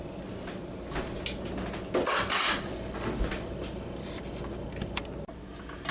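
Kitchen utensils clinking against a stainless steel pot: a few light taps, two louder knocks a little over two seconds in, and a couple more ticks. Near the end a wire whisk starts stirring and clattering in the melted butter in the pot.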